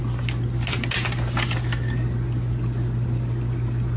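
Steady low room hum with a few light clicks and taps about a second in.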